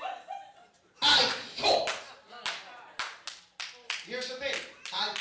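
Voices calling out, loudest about a second in, with a run of sharp, irregular hand claps between about two and four and a half seconds in.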